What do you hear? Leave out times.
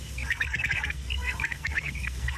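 Common quail calling, many short sharp notes in quick clusters, several birds overlapping, over a steady low hum.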